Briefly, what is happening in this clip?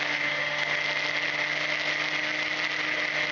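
Volantex Ranger EX RC plane's electric motor and propeller whining steadily at cruise throttle, under wind rush from the airflow over the onboard camera.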